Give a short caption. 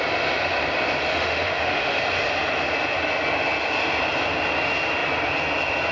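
Ilyushin Il-62M's four rear-mounted Soloviev D-30KU turbofans running loud and steady.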